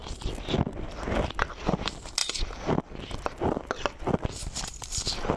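Mouthfuls of crushed ice being chewed close to the microphone: an irregular run of sharp, crisp crunches, several a second.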